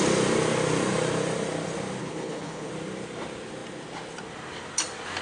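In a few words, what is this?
vehicle engine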